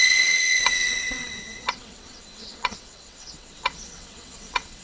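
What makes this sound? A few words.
clock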